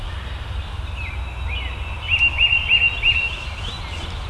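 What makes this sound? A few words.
turkey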